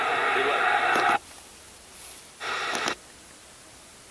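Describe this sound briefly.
AM radio scanning down the medium-wave band: three short snatches of thin, muffled station audio, each starting and stopping abruptly with a small click, with muted near-quiet between the stops.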